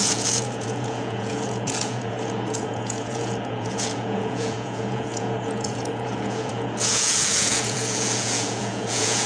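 Thin plastic bag rustling and crinkling as it is handled, with a louder rustle about six and a half seconds in. A steady low hum runs underneath.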